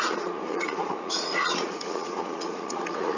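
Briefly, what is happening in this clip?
Vegetable oil heating and bubbling steadily in a pan over browned chicken fond, with a few sharp clinks of a utensil against the pan.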